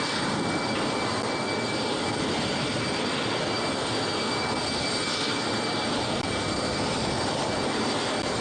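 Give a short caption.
Turbofan engines of an Antonov An-124 cargo jet running steadily on the ground: an even rush with a steady high whine.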